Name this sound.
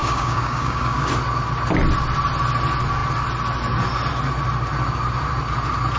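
door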